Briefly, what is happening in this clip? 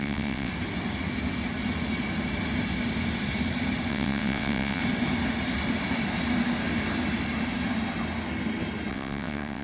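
Trenord regional passenger train running past at speed: a steady rumble of wheels rolling on the rails.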